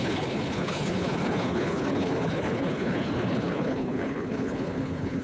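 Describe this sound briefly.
Pt47 steam locomotive and its passenger coach approaching and passing close: a rumble with wheels clacking over rail joints grows to a loud peak.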